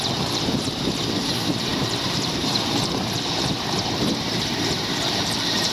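Indian Air Force Mil Mi-17-type helicopter running on the ground with its main rotor turning: a steady, loud, unbroken noise of twin turboshaft engines and rotor.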